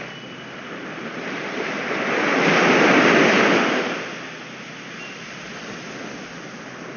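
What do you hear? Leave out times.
Ocean surf.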